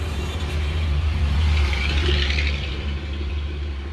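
Low motor-vehicle rumble that swells to a peak about halfway through and then eases off, with a brief hiss near the peak.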